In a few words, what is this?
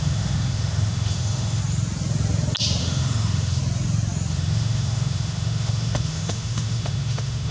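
rumble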